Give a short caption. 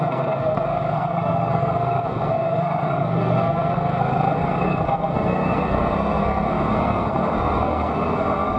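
Junior Honda quarter midget's single-cylinder Honda engine running continuously under race load, its pitch rising and falling a little as the throttle is worked.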